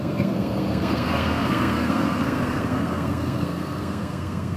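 Fuel tanker truck driving past, its engine running steadily under tyre noise that swells about halfway through as it goes by.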